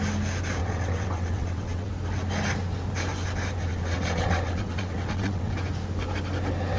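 Fine steel-nibbed Lamy Safari fountain pen writing in cursive on smooth Clairefontaine paper: faint, irregular scratching of the nib across the page.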